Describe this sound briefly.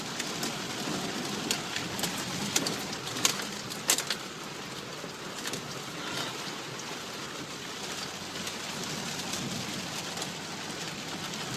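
A vehicle driving slowly over a wet, washed-out dirt road, heard from inside the cabin: tyres crunch and splash through water, mud and gravel in a steady low rumble, with many scattered sharp ticks and knocks from stones and debris.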